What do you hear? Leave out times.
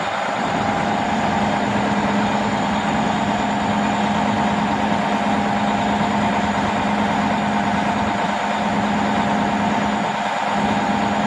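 Diesel engine of a Freightliner M2 114SD knuckleboom truck running steadily while its Fassi knuckleboom crane is operated, the boom folding in.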